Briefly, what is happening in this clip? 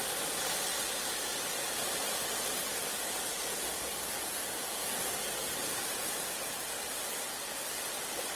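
Atlantic Ocean surf: a steady rushing wash of waves that swells gently a few times.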